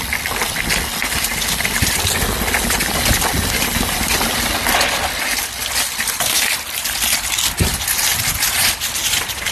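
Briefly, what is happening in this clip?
Mountain bike being ridden, heard from a phone mounted on the bike: a constant wash of wind and tyre noise with frequent knocks and rattles from bumps.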